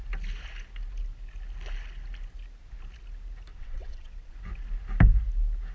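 Kayak paddling: water splashing and dripping off the paddle blades with each stroke, and a sharp knock a little after five seconds in.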